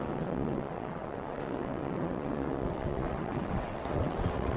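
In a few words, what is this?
river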